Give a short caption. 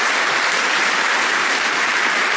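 Audience applauding.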